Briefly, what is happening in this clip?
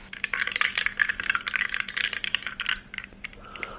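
Food containers and utensils handled on a table.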